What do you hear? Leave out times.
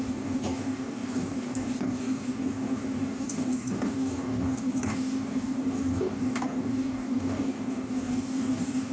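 A utensil stirring shredded cabbage in a metal pot, with scattered clicks and knocks against the pot over sizzling.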